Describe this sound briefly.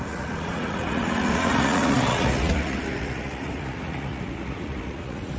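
Ferrari 550 Maranello's V12 engine as the car drives past.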